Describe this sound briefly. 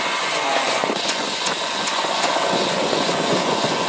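Lathe running with a drill bit in a chuck boring into the centre of a spinning bamboo-and-epoxy turning: a steady machine run with the hiss of the bit cutting and throwing out shavings.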